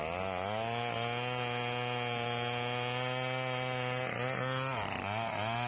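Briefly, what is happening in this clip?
Two-stroke chainsaw cutting into the base of a sonokeling (Indonesian rosewood) trunk. The engine's pitch sags deeply several times as the chain bites and picks back up between.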